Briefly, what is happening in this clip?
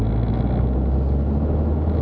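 UL Power UL350i four-cylinder aircraft engine and propeller heard from inside the cabin, running steadily during the taxi onto the runway.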